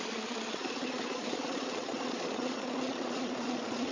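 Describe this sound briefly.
RC monster truck's motor whining at a steady pitch as it churns through a shallow icy creek.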